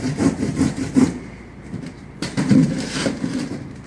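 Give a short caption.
A hand blade sawing back and forth through a ceiling tile to cut a round hole. The quick scraping strokes are broken by several brief pauses.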